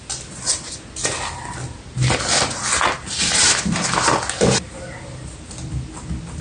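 Crinkling rustles of a thin plastic film being peeled and pulled away from a sheet of puff pastry as it is unfolded. The rustles are densest from about two and a half to four and a half seconds in. After that come softer sounds of hands pressing the pastry flat.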